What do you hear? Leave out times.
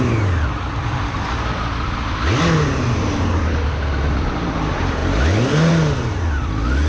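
2001 Suzuki Bandit 600's inline-four engine accelerating and shifting up through the gears: its pitch climbs again and again and drops back at each gear change.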